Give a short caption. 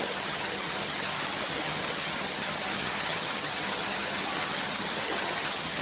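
Steady loud rushing hiss that stays even throughout, with no breaks or separate events.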